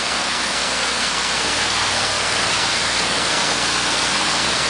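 Pumped water pouring steadily from an inflow pipe and splashing into a crowded fish tank, over a low steady hum from the farm's water-pump motor.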